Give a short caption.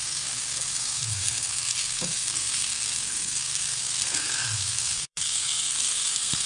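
Hot dogs sizzling on a round stovetop grill pan over a gas burner.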